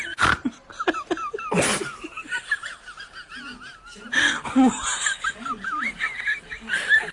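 People laughing amid voices, broken by a few short, loud bursts of noise.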